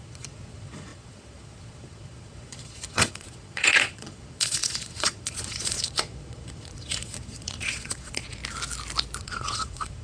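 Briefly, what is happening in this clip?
Store-bought slime being handled, stretched and squished.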